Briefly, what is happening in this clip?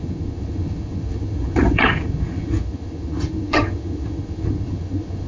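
Snooker shot.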